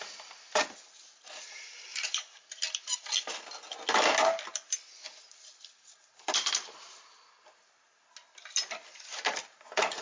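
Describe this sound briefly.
Irregular metallic clinks, taps and scrapes of a screwdriver and metal parts as an oil burner's nozzle and electrode assembly is taken apart in a drip tray.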